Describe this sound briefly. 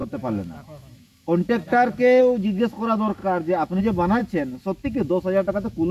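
A man talking in a group discussion.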